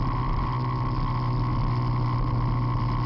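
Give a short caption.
Peugeot Jetforce Compressor scooter engine running hard at high revs, heard from a camera mounted on the scooter, with a steady high whine over the engine note.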